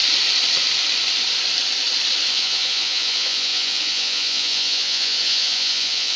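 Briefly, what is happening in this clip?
Wet spice pastes (cumin, garlic and ginger) frying in hot oil with onions in a metal karai.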